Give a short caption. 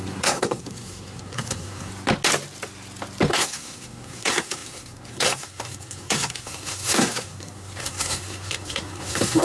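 Hammer blows smashing a lamp shade on wooden boards.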